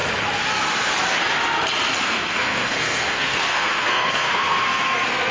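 Ice hockey game noise in an indoor rink: a steady wash of skates on ice and spectators, with occasional stick and puck taps.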